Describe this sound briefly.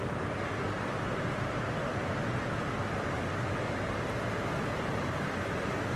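JR East E956 ALFA-X Shinkansen test train pulling out of the station.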